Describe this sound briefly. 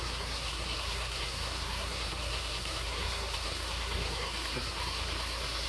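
Engine of a Wood-Mizer portable band sawmill running steadily as the band blade cuts through a log.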